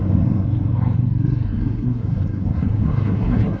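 A motor engine running steadily at a low pitch, with faint voices in the background.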